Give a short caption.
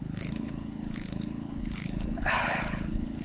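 Wind buffeting the microphone.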